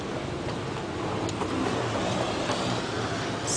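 Steady mechanical rumble with a faint rhythmic clatter from an airport moving walkway, with a brief high hiss near the end.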